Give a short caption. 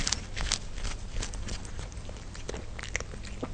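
Cat gnawing on a dry chew stick up close: irregular crunches and sharp clicks of teeth biting into it.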